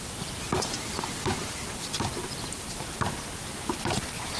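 A handful of short, sharp taps and clicks at irregular intervals over a faint steady hiss.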